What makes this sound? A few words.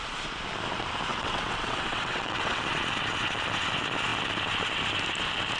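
water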